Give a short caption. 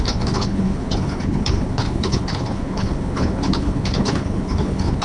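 Typing on a computer keyboard.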